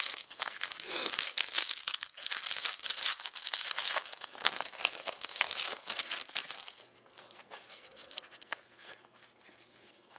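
Shiny foil wrapper of a Panini Rookie Anthology hockey card pack being torn open and crinkled by hand, a dense crackling for about seven seconds. It then drops to quieter light rustles as the cards are handled.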